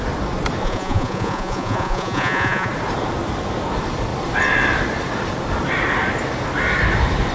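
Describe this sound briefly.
Roe deer barking.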